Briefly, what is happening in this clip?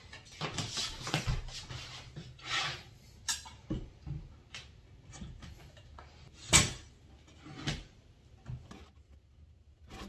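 Hands handling and setting down objects: scattered clicks and light knocks.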